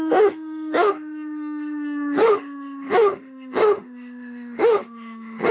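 A man holds one long howl, slowly falling in pitch and stopping near the end, while a hound dog barks seven short times over it.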